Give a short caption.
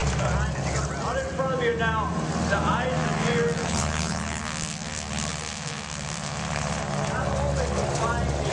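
Propeller aircraft engines of North American T-6 Texan trainers running at high power as they take off and fly past. A steady propeller drone swells and fades several times.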